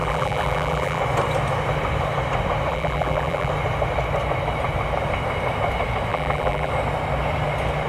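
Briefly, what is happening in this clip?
A train running along the railway line, a steady rumble with a thin high whine.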